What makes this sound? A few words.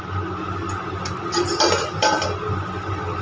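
pots and pans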